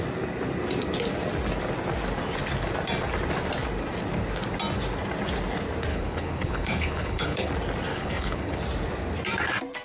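A metal ladle stirring curry corn in coconut-milk gravy in a stainless steel pot, with sharp clinks of metal against the pot every second or two over a steady hiss.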